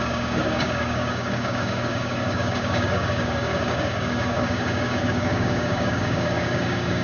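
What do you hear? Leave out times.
Vevor Professional 68oz blender's motor running steadily at its low speed 2 setting, muffled by the blender's sound enclosure, as it purées fresh strawberries into juice.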